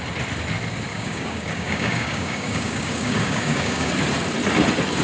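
A small narrow-gauge rail vehicle's engine running as it moves slowly past, growing gradually louder.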